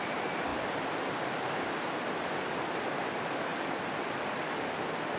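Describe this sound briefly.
Steady, even rushing noise.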